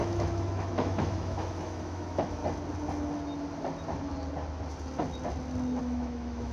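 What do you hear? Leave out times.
JR 205 series electric train running: wheels clicking over rail joints with a steady rumble.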